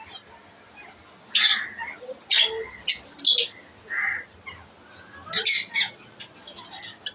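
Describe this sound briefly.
Aviary lovebirds giving sharp, high-pitched shrieking calls in short separate bursts, a dozen or so spread over the time.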